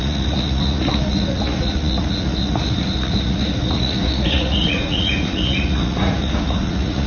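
Crickets chirping in a steady, pulsing high trill, with a short run of stepped, falling chirps about four seconds in, over a steady low hum.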